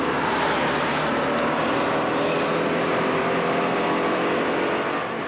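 Trabant 601's two-cylinder two-stroke engine running steadily while the car drives along, heard loud inside the small cabin.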